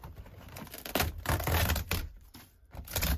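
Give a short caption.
Water-rotted plywood and foam insulation being ripped out of a truck camper wall by hand: irregular crunching, cracking and tearing.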